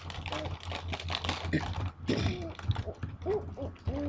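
Computer keyboard typing: a quick, irregular run of keystroke clicks as an email address is typed.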